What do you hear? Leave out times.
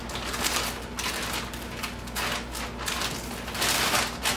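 Thick plastic sheeting crinkling and crackling in a string of bursts as it is handled and pressed flat around a mattress.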